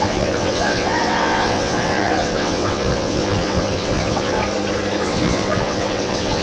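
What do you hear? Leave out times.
Submersible aquarium pump running with a steady hum, its outflow splashing and trickling into the tank water.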